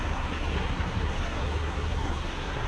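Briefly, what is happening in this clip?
Heavy garbage truck's diesel engine idling steadily at the roadside, a low constant hum.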